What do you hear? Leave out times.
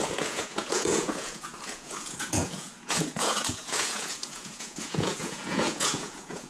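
A cardboard shipping box being opened by hand: scissors cutting, with the cardboard and packing rustling and knocking in irregular bursts.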